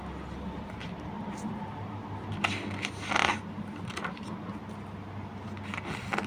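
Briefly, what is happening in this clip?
Pages of a glossy paper CD booklet being turned and handled, with short rustles and flaps.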